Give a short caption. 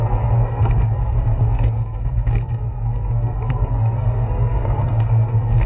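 Steady low rumble of riding noise on a handlebar-mounted GoPro Hero 4 on a moving bicycle: wind on the camera microphone and tyre and road vibration coming through the handlebars, with occasional short clicks and knocks from bumps in the road.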